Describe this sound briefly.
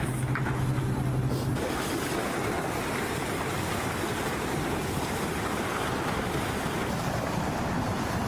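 Hitachi demolition excavator tearing down a concrete building: its diesel engine runs with a steady low hum while concrete crunches and breaks.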